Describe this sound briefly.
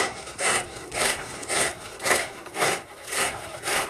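Hook tool cutting the core of a wooden lidded box turning on a foot-powered pole lathe.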